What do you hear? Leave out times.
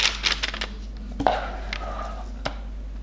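Spatula spreading a mash of cooked red lentils over a parchment-lined baking tray: soft scrapes and taps on the paper and tray.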